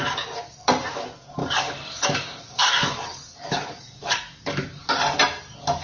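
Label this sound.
spoon stirring pan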